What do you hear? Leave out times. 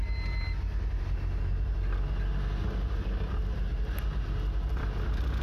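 A waterfall's rushing water, a dense steady hiss.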